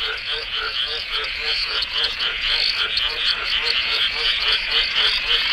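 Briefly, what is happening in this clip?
A chorus of frogs calling.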